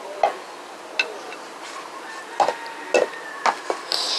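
Hard plastic toy animal figures clicking and tapping against a ceramic bowl and a wooden railing: about half a dozen sharp, irregularly spaced taps, the loudest about half a second in.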